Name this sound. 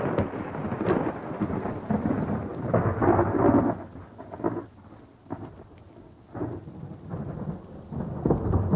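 thunderstorm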